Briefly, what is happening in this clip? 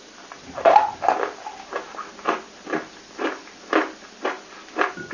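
Close-miked crunching of water-soaked roasted clay pieces being bitten and chewed.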